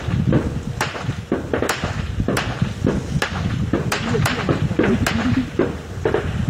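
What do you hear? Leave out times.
Small-arms gunfire.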